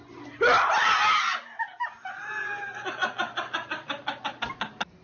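A sudden loud scream about half a second in, followed by a man laughing hard in rapid, rhythmic bursts of about four a second.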